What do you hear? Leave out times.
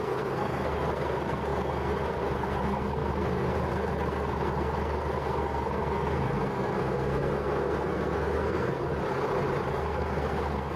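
Holden RG Colorado's four-cylinder turbo-diesel idling loudly through a straight dump pipe with the muffler removed.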